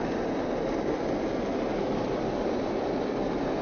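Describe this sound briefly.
Handheld kitchen blowtorch flame running steadily, a constant rushing hiss, as it chars the tops of steamed corn kernels.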